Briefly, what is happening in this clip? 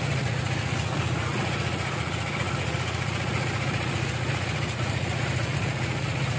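Band sawmill running with a loud, steady drone, its blade sawing teak logs.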